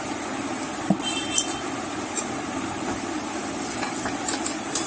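Light clicks and clinks as a plastic LED bulb housing with its B22 cap is handled against a metal punching die, the loudest a little over a second in and a couple more near the end, over a steady low hum.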